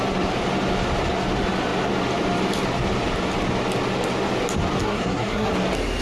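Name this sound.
machine hum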